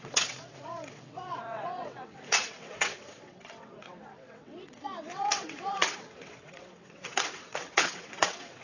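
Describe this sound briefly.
Steel longswords clashing against each other and striking plate armour in an armoured sword duel: irregular sharp metallic clangs, often several in quick succession, with voices in the background.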